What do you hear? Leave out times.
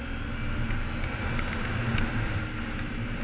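2008 Kawasaki Ninja 250R's parallel-twin engine running under way.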